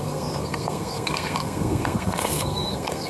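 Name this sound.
train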